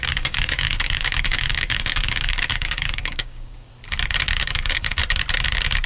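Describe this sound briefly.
Monsgeek M1 aluminum gasket-mount keyboard, stock.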